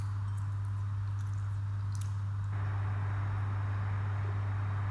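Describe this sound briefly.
A steady low hum, with a few faint clicks from eating by hand: fingers working rice and fish curry on a plate, and chewing.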